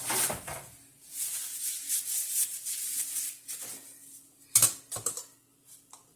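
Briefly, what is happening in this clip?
Scattered knocks and clicks of a clear plastic food container and an egg being handled on a kitchen counter as the egg is cracked open into the container.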